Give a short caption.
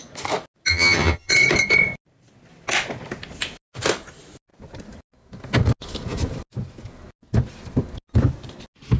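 Groceries being stacked into a refrigerator: a steady run of short clinks, knocks and clunks as glass drink bottles, cans and packaged foods are set down on shelves and into clear plastic fridge bins.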